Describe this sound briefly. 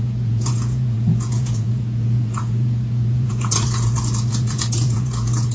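Typing on a computer keyboard in bursts of rapid key clicks with short pauses between them, over a steady low hum.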